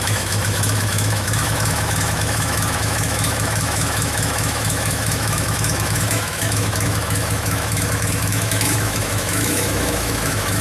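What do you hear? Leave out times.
Briggs & Stratton 16 hp opposed-twin engine of a racing lawn mower idling steadily through a custom 2.5-inch exhaust with a chrome tip.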